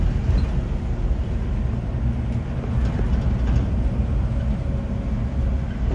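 Engine and road noise of an open-sided passenger truck driving along, heard from the passenger bench: a steady low rumble with a faint even engine hum.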